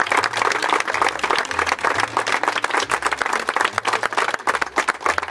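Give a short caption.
A small crowd applauding, many hands clapping in a dense, steady stream.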